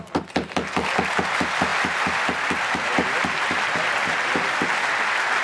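Audience applauding: a few separate claps break out suddenly, and within about a second they swell into steady applause from many hands.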